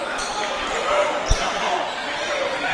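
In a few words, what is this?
basketball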